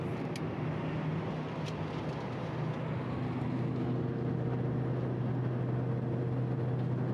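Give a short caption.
Cabin drone of a turboprop airliner in cruise: the engines and propellers run steadily, a loud low hum with a constant tone over airflow noise.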